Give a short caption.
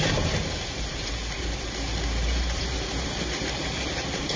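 A metal spatula stirring and scraping a thick tomato-based sauce around a metal wok, with sharp clinks of the spatula against the pan, over the steady sizzle of the sauce cooking on the stove.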